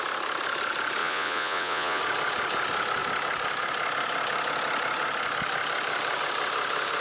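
Toyota 1HD-T 4.2-litre turbo-diesel straight-six idling steadily after a cold start, heard up close in the engine bay.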